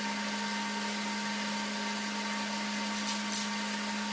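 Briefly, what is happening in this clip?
Horizontal milling machine running with a steady hum, joined a few times by short, sharp metallic clicks as the table levers and handles are worked.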